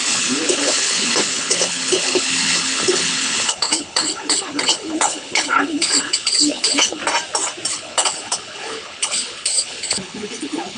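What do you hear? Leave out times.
Small shrimp sizzling as they fry in a metal kadhai, with a metal spatula stirring them.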